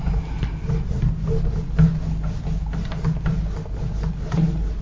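Whiteboard being wiped clean with a cloth: many short rubbing strokes over a low steady hum.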